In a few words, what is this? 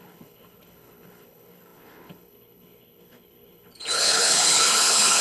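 cordless drill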